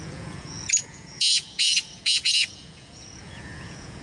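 Black francolin calling: one short loud note about a second in, then a rhythmic run of four loud notes, the last two close together. Faint high chirps repeat in the background before and after the call.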